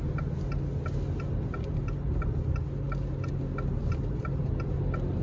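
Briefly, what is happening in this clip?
Inside a moving car at highway speed: a steady low rumble of engine and road noise.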